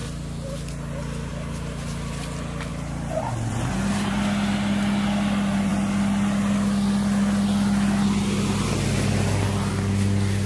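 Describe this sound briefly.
An engine running steadily with a low hum.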